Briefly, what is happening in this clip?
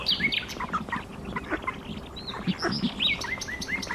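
Ducks and other water birds calling: a busy mix of quacks, squawks and short high chirps all through, over a faint steady hum.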